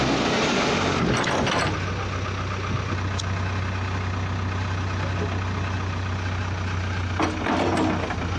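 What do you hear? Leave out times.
JCB 3DX backhoe loader's diesel engine running.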